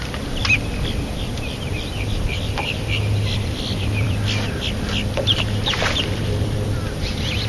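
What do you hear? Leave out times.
Water birds clucking and calling again and again in short, separate notes, with a low hum underneath that drops out now and then.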